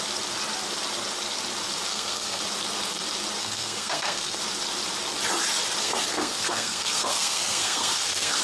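Spice masala for a curry sizzling steadily in a metal wok, with a single sharp knock about halfway. Then a spatula stirs and scrapes the gravy against the pan in quick, uneven strokes.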